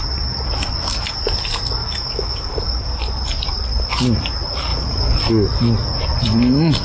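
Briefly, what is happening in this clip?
Men eating, with several short, pleased "mmm" hums of tasting and scattered small clicks of chewing and handling crisp lettuce. A steady high-pitched insect drone runs underneath.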